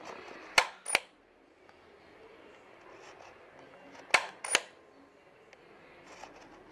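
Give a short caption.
Plastic clicker lever of a View-Master 3D Classic toy camera viewer being pressed again and again, each press giving a sharp double click and advancing to the next 3D picture.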